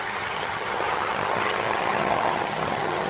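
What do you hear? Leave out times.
Steady rushing of a small stream or cascade of water, an even hiss without pitch.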